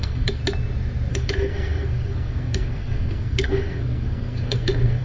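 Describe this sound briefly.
Computer mouse clicking.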